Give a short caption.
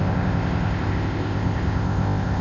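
Heavy diesel engine of earthmoving machinery running steadily.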